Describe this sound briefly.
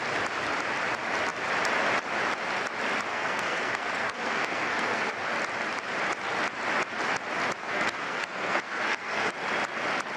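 Football stadium crowd applauding.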